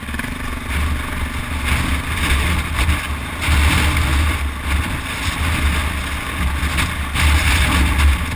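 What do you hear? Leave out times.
KTM 400 EXC single-cylinder four-stroke enduro engine running under load while riding off-road.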